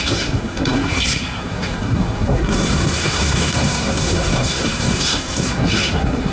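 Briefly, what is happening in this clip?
Stick (electric arc) welding on a steel wheel rim: the arc crackles steadily.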